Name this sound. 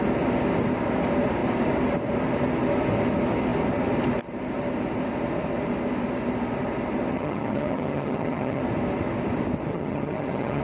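ship machinery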